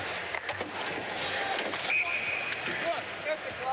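Ice hockey rink sound: a steady wash of skates on ice with sharp clacks of sticks and pucks. A referee's whistle sounds one short, steady blast about two seconds in, and brief shouts from players come near the end.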